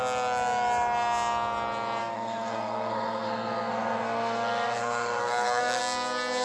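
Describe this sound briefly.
Engines of several giant-scale radio-control airplanes droning overhead. Their overlapping pitches shift and bend as the planes fly.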